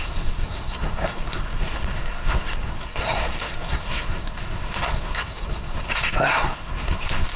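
Dry brush and sticks rustling and snapping while a steel leg-hold trap is worked open to free a porcupine's leg, with sharp clicks and knocks throughout. Three short falling whines are heard, the first about two and a half seconds in.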